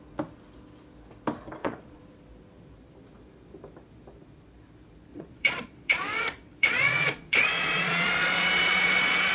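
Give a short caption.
Cordless drill with a thin twist bit, drilling into the metal end cap of an 18650 lithium-ion cell.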